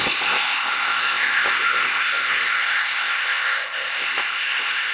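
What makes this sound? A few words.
angle grinder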